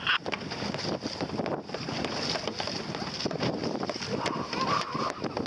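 Wind buffeting the microphone over choppy open water, with the rush and splash of waves.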